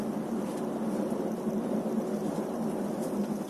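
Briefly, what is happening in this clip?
Inside a moving bus: a steady engine drone with tyre and road noise, and a few light rattles.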